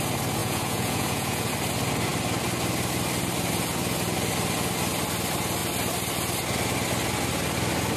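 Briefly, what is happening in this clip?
Band sawmill running steadily, its motor hum and blade sawing through a large trembesi (rain tree) log.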